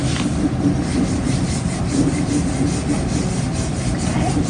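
Wax crayon, partly peeled and laid on its side, rubbed in repeated strokes over paper taped to a whiteboard, colouring in a red stripe.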